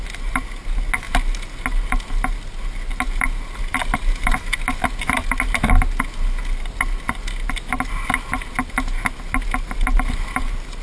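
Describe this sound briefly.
GoPro camera mount rattling in irregular clicks and knocks as a mountain bike rolls down a gravel path, over a steady low rumble of tyres and wind.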